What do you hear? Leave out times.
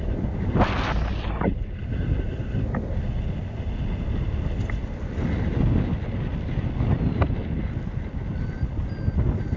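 Wind buffeting a camera microphone from the airflow of a tandem paraglider in flight.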